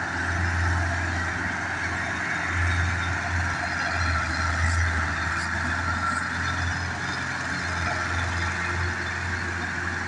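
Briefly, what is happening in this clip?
Diesel tractor engines running hard under load, hauling a heavily loaded sugarcane trailer across a harvested field. The deep engine note rises and falls a few times.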